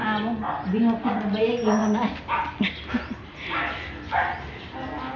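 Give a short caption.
A dog barking, mixed with people talking.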